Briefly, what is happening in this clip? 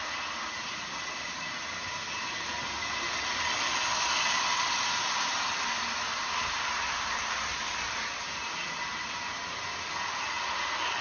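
O-scale model trains running on three-rail tubular track.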